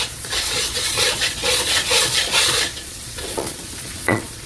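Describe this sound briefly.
Spatula scraping and stirring chopped shallots and garlic as they sizzle in oil in a wok, being sautéed until fragrant and golden.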